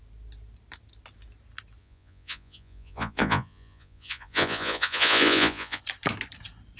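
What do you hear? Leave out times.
Plastic piping bag filled with slime crinkling as it is handled and squeezed, with scattered small sticky clicks and crackles.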